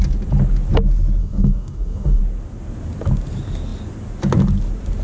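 Low rumbling background noise from wind and water on a microphone that has water in it, aboard a small inflatable boat. Several short knocks and bumps break through it as a freshly caught cod is handled in the boat.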